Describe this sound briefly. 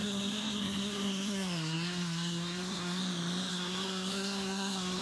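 Allis-Chalmers D-21 pulling tractor's turbocharged diesel engine running under full load as it pulls the sled, with a high whine over the engine note.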